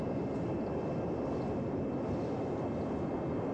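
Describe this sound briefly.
Homemade electric RC airplane (a 60%-scale FT Explorer) in flight: a steady rush of air with a faint, steady whine from its electric motor and propeller.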